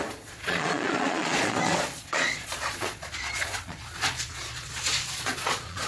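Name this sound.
bucket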